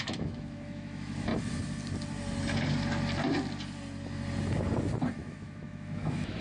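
Backhoe loader's diesel engine running steadily under load while the rear bucket digs a roadside ditch and dumps the earth, with scattered knocks and clatter of stones and soil.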